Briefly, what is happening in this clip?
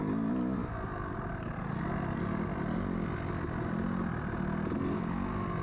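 Dirt bike engine ridden hard around a track, revving up and falling back over and over.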